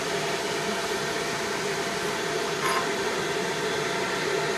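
Steady hum of a 20 W mini laser marking machine running idle, with a faint click about three seconds in.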